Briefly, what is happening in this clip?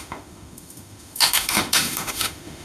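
A steel spoon scraping and clinking against a stainless steel mixer-grinder jar and a steel bowl as thick ground chutney is scooped out.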